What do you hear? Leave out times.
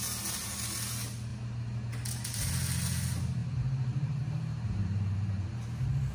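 A hand-held tool works on the car's exhaust from underneath.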